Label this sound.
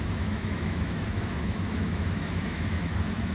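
spray gun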